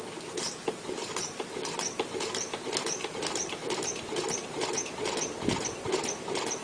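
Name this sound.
electric motor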